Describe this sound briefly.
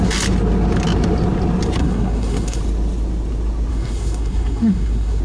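Steady low hum and rumble inside a parked car.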